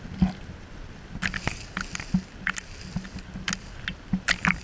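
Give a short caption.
Kayak on a flowing river: paddle strokes splashing, with light knocks on the hull.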